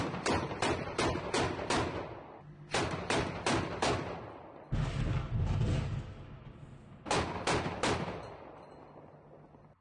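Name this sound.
gunfire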